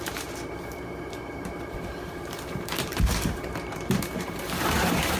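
Handling noises as things are moved about in a small room: a dull thump about three seconds in, a few light clicks and knocks, then a short stretch of rustling near the end.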